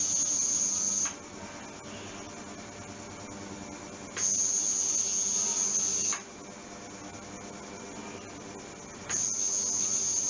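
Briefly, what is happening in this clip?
Ultrasonic cleaning tank running with its transducer boxes submerged in circulating water: a steady hum and hiss.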